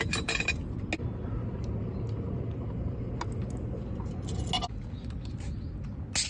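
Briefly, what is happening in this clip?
Small clinks and knocks of metal camping gear being handled on an aluminium table: a hurricane lantern, a steel flask and a titanium mug.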